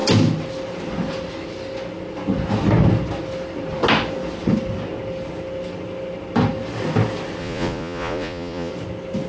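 Irregular knocks and clunks of a reptile enclosure being opened and handled, about seven in all, the loudest about two and a half seconds in. A faint steady hum runs underneath.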